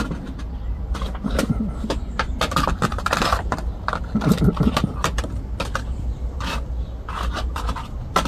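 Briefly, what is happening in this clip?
A Goffin's cockatoo playing with a black plastic plant pot: irregular clicks, taps and scrapes as it knocks and pushes the pot about with its beak.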